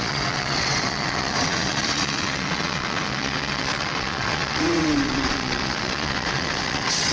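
Steady road and engine noise heard from inside a slowly moving vehicle. About four and a half seconds in there is a brief falling tone.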